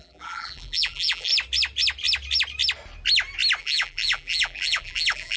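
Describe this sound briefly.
Indian ringneck parakeet calling: a few harsh squawks.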